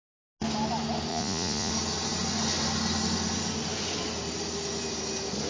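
Jeep engine running steadily under way, with wind and road noise. It cuts in after a short silence near the start.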